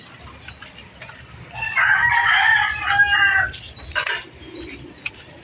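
A rooster crowing once, a single drawn-out call about two seconds long that starts about one and a half seconds in.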